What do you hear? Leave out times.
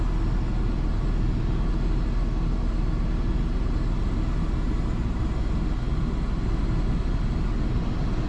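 Airbus H130 helicopter in cruise flight heard from inside the cabin: a loud, steady rotor and engine rumble with a few faint steady high tones over it.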